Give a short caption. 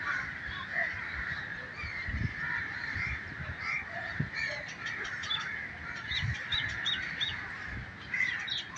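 Continuous chatter of many birds calling, a steady mix of short calls.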